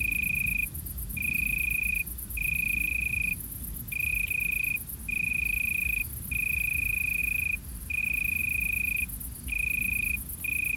Solesmeser Str., Bad Berka, Deutschland - Suburban Germany: Crickets of Summer Nights 2022-No.3
Documenting acoustic phenomena of summer nights in Germany in the year 2022.
*Binaural. Headphones recommended for spatial immersion.